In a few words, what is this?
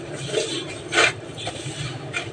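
tools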